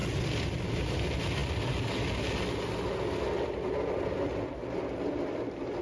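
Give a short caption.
Automatic car wash heard from inside the car: water spraying and beating on the roof and windows with a steady rushing noise.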